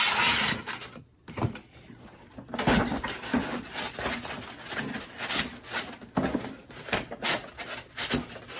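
A cardboard gift box being handled and packed: irregular scraping, rustling and knocks of cardboard pieces as an insert is slid back in and the flaps are worked, with a short lull about one and a half seconds in.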